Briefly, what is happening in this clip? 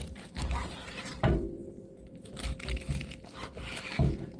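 Long carving knife slicing through a grilled beef short rib on a wooden board: quiet tearing and crunching of the seared crust.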